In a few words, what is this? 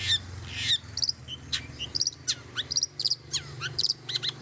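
shrike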